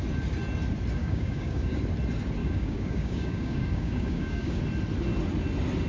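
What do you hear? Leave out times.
Freight train of boxcars rolling steadily past, with a loud, continuous rumble of steel wheels on the rails.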